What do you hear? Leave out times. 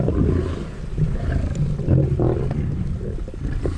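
Lions growling over a zebra carcass as they feed, in rough low bursts.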